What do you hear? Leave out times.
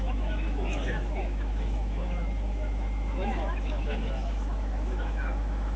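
Several people chatting at a distance, over a steady low hum and rumble that runs without a break.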